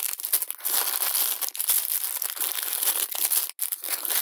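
Clear plastic packets full of small LEDs crinkling and rustling as they are handled and set down, an irregular, continuous crackle.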